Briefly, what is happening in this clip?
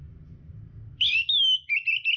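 Orange-headed thrush singing.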